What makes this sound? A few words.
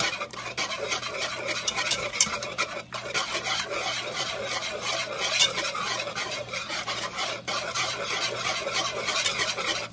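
whisk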